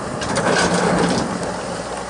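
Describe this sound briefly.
Tracked JCB excavator running as its bucket digs and scrapes through loose rock fill.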